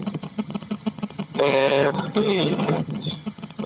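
A man's voice heard over a remote phone-style line: one short held vocal sound and then a falling one about halfway through, with dense crackling clicks on the line around them.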